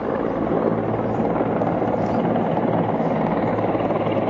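Sikorsky CH-53 heavy transport helicopter flying past, its rotor and turbine noise loud and steady throughout.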